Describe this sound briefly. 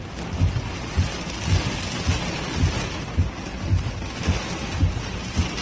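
Fast-flowing floodwater rushing, a steady noise with irregular low thumps.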